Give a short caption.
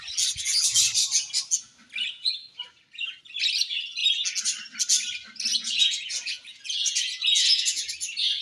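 A colony of budgerigars chirping and warbling together, a dense, busy mix of many overlapping high chirps and twitters.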